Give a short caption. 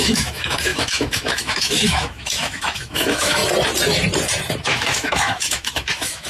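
Two people eating: chewing and slurping rice noodles, with many small irregular clicks and crackles of mouth noises, chopsticks, and a spoon against the dishes.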